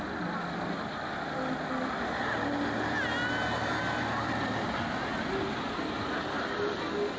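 A car drives past close by around the middle, its engine giving a low hum over the steady chatter of a crowd of adults and children.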